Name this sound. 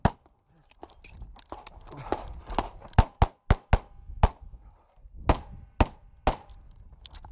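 handgun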